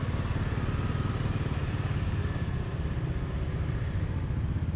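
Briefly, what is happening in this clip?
Motorcycle engine running steadily while riding, with a constant low rumble of engine and wind noise.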